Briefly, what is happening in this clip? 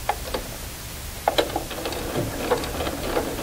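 Domestic sewing machine sewing a blanket stitch very slowly, in short runs of a stitch or two with pauses between, each stitch marked by a light click. Faint, with a low motor hum in some stretches.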